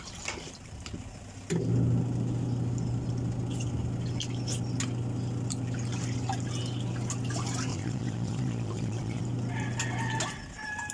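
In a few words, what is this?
motor hum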